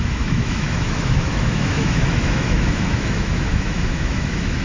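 Wind buffeting the microphone over the steady rush of surf breaking on a sandy beach.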